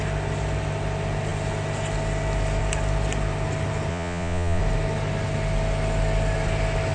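Steady low electrical hum with a faint higher tone over a background hiss, with a couple of faint ticks about two and a half seconds in.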